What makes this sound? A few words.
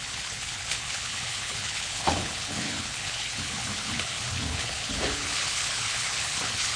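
frying pan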